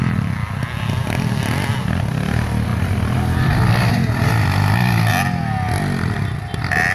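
Motocross dirt bike engines revving and backing off as the bikes ride the dirt track, the engine note rising and falling.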